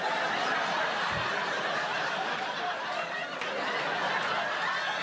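Audience laughing together in a crowd, a dense, steady wave of laughter.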